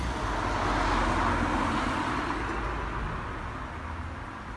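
Street traffic: a car passes, its noise swelling about a second in and fading over the next two seconds, over a low steady rumble.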